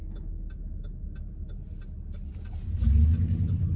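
Car engine and road rumble heard inside the cabin, with a turn signal ticking evenly about three times a second. About two and a half seconds in, the engine grows louder as the car accelerates.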